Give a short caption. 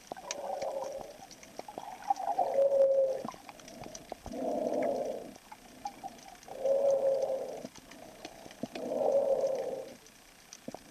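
A swimmer's breathing heard underwater, muffled and rhythmic.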